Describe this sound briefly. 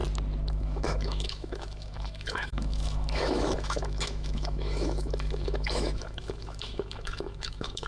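Close-miked eating of bony spicy braised fish: wet chewing and sucking at the meat around the bones, with frequent sharp mouth clicks and small crunches.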